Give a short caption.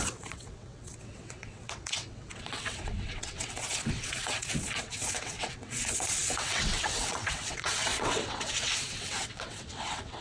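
Label stickers being peeled off their backing sheet and pressed onto a paper diary page, with sticker sheets and plastic sleeves rustling and scattered light taps and clicks.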